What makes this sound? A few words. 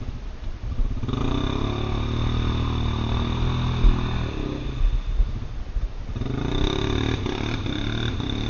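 ATV engine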